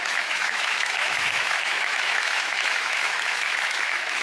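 Audience applause: a crowd clapping steadily and densely.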